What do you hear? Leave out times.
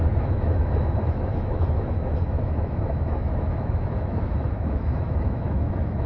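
Freight train cars rolling past.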